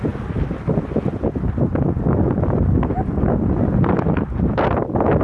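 Wind buffeting the phone's microphone: a loud, steady low rumble with irregular gusts, strongest about four and a half seconds in.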